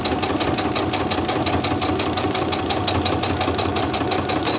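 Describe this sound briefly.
Brother embroidery-and-sewing machine stitching steadily at a fast, even rate.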